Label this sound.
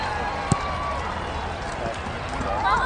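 whistle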